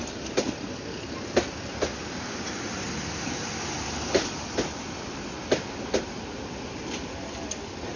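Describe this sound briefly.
Passenger coaches rolling past close by on jointed track.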